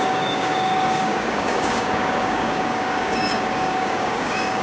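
Steady hum and hiss of an elevator car, with a constant mid-pitched whine and a brief higher tone about a second in.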